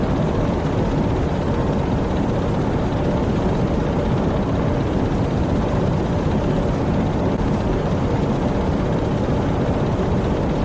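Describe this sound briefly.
Diesel engines in a U-boat's engine room running steadily: a dense, even, loud rumble that does not change.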